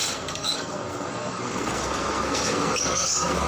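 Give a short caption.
Close rustling and rumbling handling noise as a lovebird keeper reaches into a cage and catches two lovebirds by hand.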